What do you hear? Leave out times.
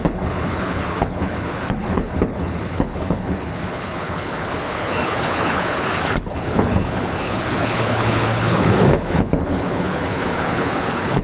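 Aerial fireworks shells bursting at a distance: an irregular, rapid run of sharp bangs, some close together in clusters, over a steady background noise.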